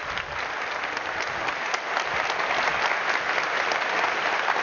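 Audience applauding, a dense, even clapping that grows louder about two seconds in.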